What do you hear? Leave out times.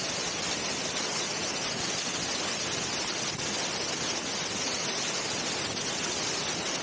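Steady rushing of a waterfall: an even, unbroken wash of falling water.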